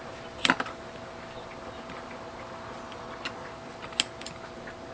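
Scissors snipping double-sided mounting tape off the roll: a quick cluster of sharp clicks just under a second in and another sharp click about four seconds in, over a faint steady hum.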